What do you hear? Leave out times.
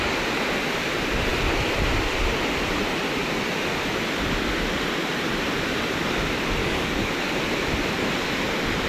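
Steady rush of water pouring over a river weir.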